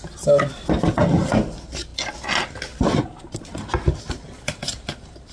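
Handling noise from a cardboard savings box being picked up and moved about: an irregular string of knocks, taps and rubbing, loudest about a second in.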